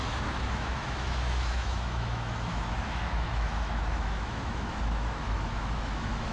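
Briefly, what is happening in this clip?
City road traffic: a steady rumble of passing cars.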